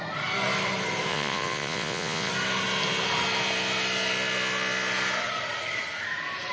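An engine running steadily at one pitch. Its hum comes in about half a second in and stops about five and a half seconds in.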